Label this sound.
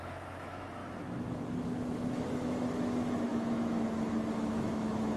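tractor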